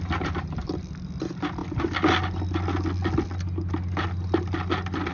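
Spinning reel (a Shimano Sienna 2500FD) clicking and rattling in quick irregular ticks while a hooked fish is reeled in against the bent rod. A steady low hum runs underneath.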